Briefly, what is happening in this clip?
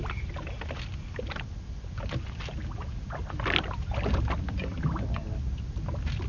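Water lapping at a fishing boat's hull over a steady low rumble.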